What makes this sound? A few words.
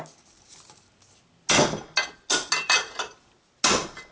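hammer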